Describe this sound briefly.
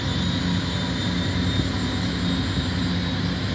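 Boeing 929 Jetfoil's gas turbine engines idling with the vessel still alongside the pier: a steady turbine whine over a low hum, unchanging throughout.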